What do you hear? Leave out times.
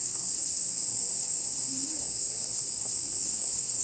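A chorus of cicadas buzzing loudly and steadily at a high pitch.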